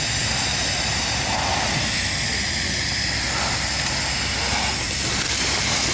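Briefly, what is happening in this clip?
Snow Peak GigaPower canister gas stove burning, its burner giving a steady hiss over a low rumble.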